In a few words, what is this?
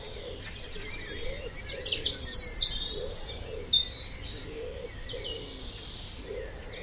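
birds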